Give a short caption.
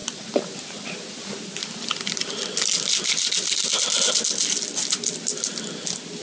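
Fast crackling and crunching from a roll of Smarties candy close to the microphone, in two spells.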